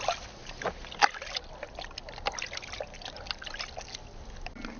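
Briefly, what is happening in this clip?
Water being poured and trickling, in two longer spells, amid scattered knocks and clicks of handling.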